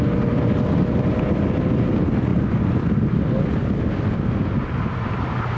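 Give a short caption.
2013 Scion FR-S's 2.0-litre flat-four engine running under way, mixed with steady tyre and wind noise on an outside-mounted microphone.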